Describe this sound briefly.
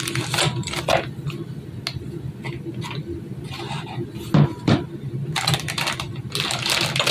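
Clear plastic piping bag crinkling and a plastic spoon scraping as white paste is spooned into the bag: irregular bursts of rustling with a few sharp clicks.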